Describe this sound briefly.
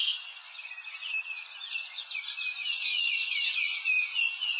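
Dense chorus of small birds, many quick chirps falling in pitch, overlapping continuously over a faint hiss.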